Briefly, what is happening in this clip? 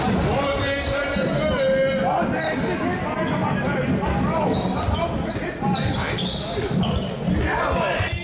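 Handball bouncing on a sports-hall floor, with sneakers squeaking on the court and players calling out, in an echoing hall.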